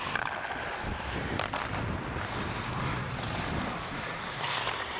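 Ice hockey skate blades striding and scraping across the ice, a steady gritty rasp, with a couple of sharp clicks about a half and one and a half seconds in.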